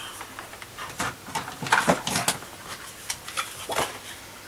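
Sheet of cardstock rustling as it is lifted and turned over, with a scattering of light clicks and taps.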